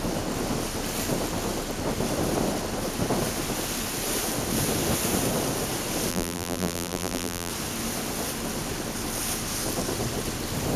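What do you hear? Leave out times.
Wind buffeting the microphone, a loud, rumbling rush that swells and eases in gusts.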